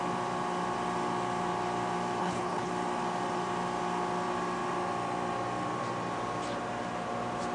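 Brown & Sharpe Micromaster surface grinder standing under power, its electric motors giving a steady hum. One higher tone in the hum fades out about six seconds in, and there are a couple of faint clicks near the end.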